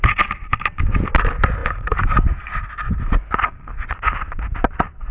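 Dry leaf litter crunching and crackling with close, irregular knocks from footsteps and handling right at a trail camera's microphone, over a steady thin whine.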